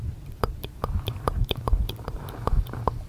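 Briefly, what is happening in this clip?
Close-miked ASMR whispering: scattered soft clicks and taps.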